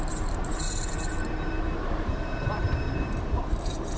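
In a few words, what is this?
machinery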